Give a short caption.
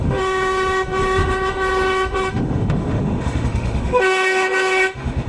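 Compressor-fed Hella air horn on a Royal Enfield Bullet blowing two long steady blasts.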